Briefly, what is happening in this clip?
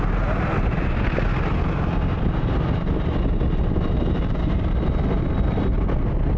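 Motorcycle on the move, heard from the rider's seat: steady engine and road noise under heavy wind rumble on the phone's microphone, with a few faint short high tones in the traffic.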